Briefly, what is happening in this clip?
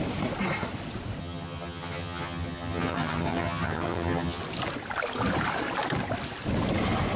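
River water splashing and lapping around a canoe, swelling and fading irregularly.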